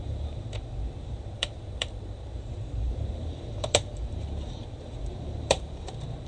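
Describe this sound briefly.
A hand screwdriver removing the screws from a Dell Inspiron 15R-5521 laptop's plastic bottom cover.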